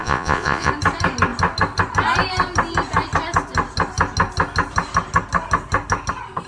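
Cake batter being beaten by hand in a mixing bowl: a fast, even run of clinks of the utensil against the bowl, about seven a second, stopping near the end.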